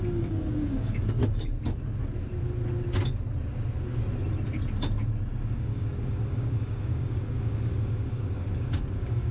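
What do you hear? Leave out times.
Case IH Farmall 95C tractor's diesel engine running steadily, heard from inside the cab.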